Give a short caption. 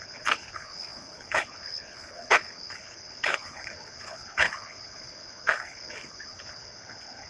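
Insects trilling steadily at a high pitch.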